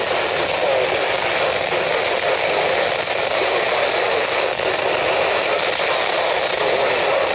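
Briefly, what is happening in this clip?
Static hiss from the speaker of a Radio Shack PRO-70 handheld scanner tuned to a distant NOAA Weather Radio station, the weak signal buried in noise.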